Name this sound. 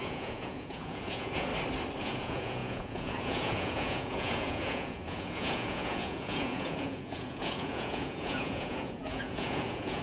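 freight train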